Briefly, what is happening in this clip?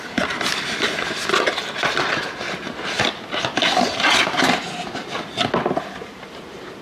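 A cardboard watch box being opened by hand: paper-board flaps and the sliding inner box scrape and rustle.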